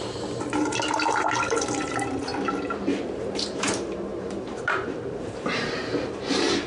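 Water thrown from a paper cup splashing against a bathroom mirror, with a loud splash about half a second in, two sharp knocks a few seconds later, and a short spray from a spray bottle near the end.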